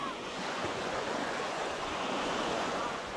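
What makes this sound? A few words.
ocean waves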